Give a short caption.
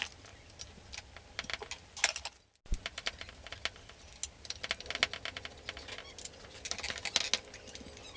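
Irregular light clicks, taps and rattles of a screwdriver and hands working on the opened metal casing and internal parts of a Lakoni 120E inverter welding machine as it is dismantled.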